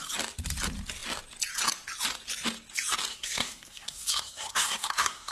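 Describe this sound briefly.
A person biting into and chewing hard frozen crushed ice: a dense, continuous run of sharp cracks and crunches.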